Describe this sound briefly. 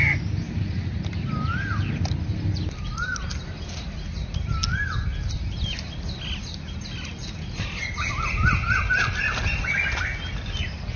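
Songbirds chirping outdoors.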